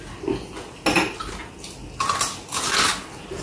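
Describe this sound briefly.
Irregular light clinks and clicks of a metal spoon against a small ceramic sauce bowl and a plate.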